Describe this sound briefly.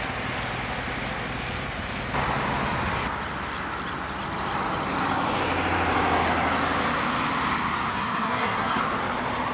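Road traffic.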